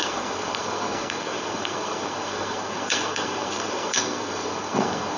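Metal spoon stirring a paste of grated potato and aloe vera gel in a small glass bowl, giving scattered faint clinks and ticks against the glass, two of them sharper a little past the middle.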